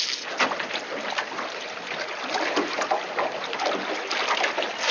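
Water lapping against the hull of a drifting fishing boat, with a few sharp clicks of handled gear near the start and near the end.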